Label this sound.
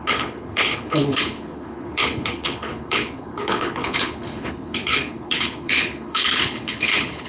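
marbles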